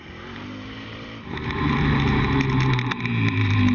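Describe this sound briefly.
Quad (ATV) engine running, its pitch rising and falling as the throttle is worked.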